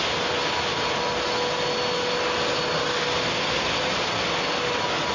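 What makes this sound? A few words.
hand dryer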